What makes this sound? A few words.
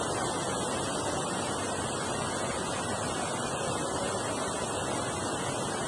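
rushing noise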